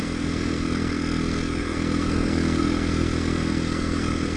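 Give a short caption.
TaoTao TBR7 dirt bike's single-cylinder four-stroke engine running at a steady speed while riding, its pitch holding even.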